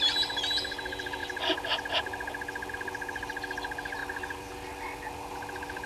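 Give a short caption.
Bush dawn chorus.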